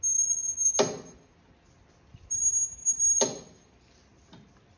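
Outdoor metal fitness machine worked through two strokes: each stroke brings a high squeal that ends in a clank, about two and a half seconds apart.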